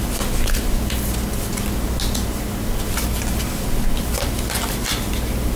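Tarot cards being handled: soft, scattered card clicks and slides, with a few sharper snaps close together near the end.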